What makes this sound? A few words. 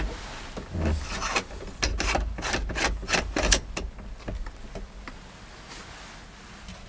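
pouring water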